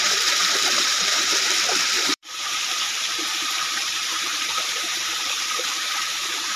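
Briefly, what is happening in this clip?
Small rocky stream, water splashing and running steadily over stones.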